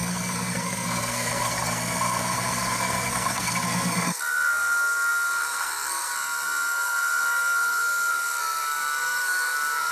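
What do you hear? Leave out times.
7x14 mini lathe running with a four-jaw chuck while facing aluminium square stock: a steady machine whine with a low motor hum.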